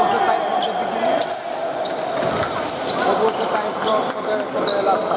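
Ambience of a fencing hall with several bouts going on: a murmur of voices, shoes squeaking and feet thumping on the pistes, and scattered sharp clicks.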